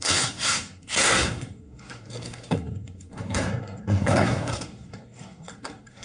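Shindaiwa 600SX chainsaw body and a cordless drill/driver being handled and set down on a workbench: a run of clunks and clatters, the loudest a little under one and a half seconds in, then more knocking and scraping around three and a half to four and a half seconds in.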